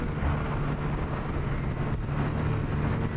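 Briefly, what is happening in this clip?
Ski-Doo Expedition Xtreme snowmobile running along a trail, its engine note easing down and climbing back up several times as the throttle changes, over a steady rush of noise.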